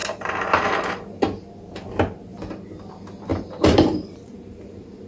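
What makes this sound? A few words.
mixing bowl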